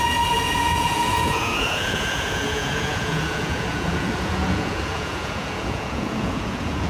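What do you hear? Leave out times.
High Capacity Metro Train electric multiple unit accelerating, its traction motors and inverters whining over the rumble of wheels on rail.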